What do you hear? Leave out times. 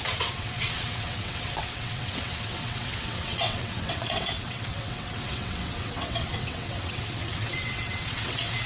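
Shrimp and squid sizzling on a hot steel teppan griddle.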